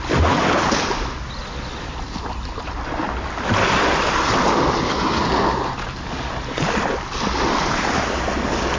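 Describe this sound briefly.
Small waves washing and breaking on a sandy shore, with wind buffeting the microphone.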